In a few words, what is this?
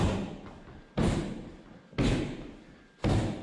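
pad strikes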